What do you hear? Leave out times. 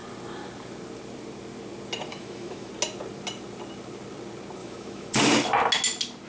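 Metal bottle opener clicking against the crown cap of a homebrew beer bottle.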